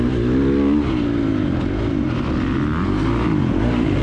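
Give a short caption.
KTM 450 SX-F's single-cylinder four-stroke engine under race load, revving up and dropping back over and over, its pitch sweeping up and down as it is ridden on and off the throttle through the gears.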